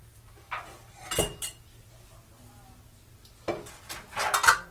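Metal cutlery and kitchen utensils clinking and clattering against each other: a few sharp clinks about half a second in, one with a brief ring, then a longer, louder clatter near the end.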